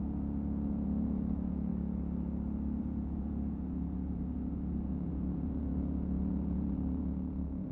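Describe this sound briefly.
Royal Enfield Super Meteor 650's parallel-twin engine running as the motorcycle is ridden.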